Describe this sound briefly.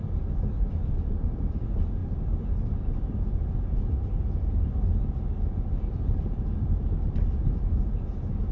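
Steady low rumble of a car driving along a road: engine and tyre noise with no sharp events.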